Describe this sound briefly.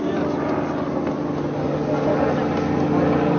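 A steady motor drone that shifts slightly in pitch a couple of times, with people's voices over it.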